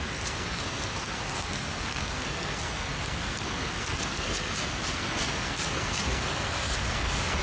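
Dry leaf litter crackling in scattered short ticks as a young macaque handles the leaves, thickest about halfway through, over a steady outdoor hiss and low rumble.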